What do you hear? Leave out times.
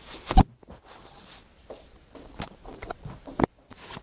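Red-eared slider turtle biting and crunching shrimp: irregular clicks and crunches.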